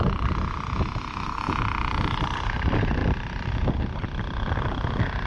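Strong gusty wind buffeting the action camera's microphone, a heavy uneven rumble, with a steady higher drone that fades out about halfway through.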